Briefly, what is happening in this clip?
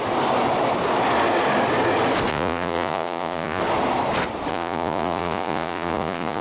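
Container freight train hauled by a JR Freight EF200 electric locomotive passing close by without stopping: a loud, steady rumble of the wagons' wheels on the rails with clickety-clack over the rail joints.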